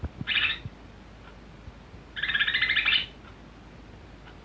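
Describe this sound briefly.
Cucak ijo (greater green leafbird) singing in short chattering phrases, about eight bursts with pauses between them.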